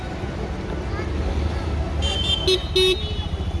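Road traffic rumbling steadily, with a vehicle horn giving a few short, high-pitched honks about two to three seconds in.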